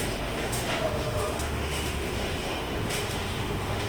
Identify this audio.
Soundscapes > Urban
Ambience Mexico City Indios verdes paradero night
Ambience in Mexico City at Indios verdes subway station 11 pm.
Ambience, Anuncio, CDMX, df, indios, Metro, Mexico, Mexico-City, night, noche, paradero, Perifoneo, verdes